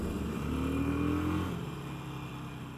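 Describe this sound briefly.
Motorcycle engine running under way.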